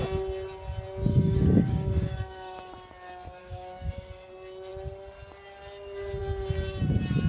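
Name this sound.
RC airplane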